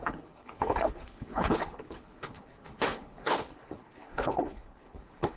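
Irregular knocks and clinks of a metal flagpole and loose slate stones being handled, about a dozen sharp hits with no steady rhythm.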